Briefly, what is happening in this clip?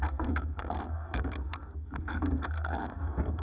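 Single racing scull being rowed hard: water rushing along the hull, with the oars clicking and knocking in their oarlocks, all swelling and easing with each stroke over a steady low rumble.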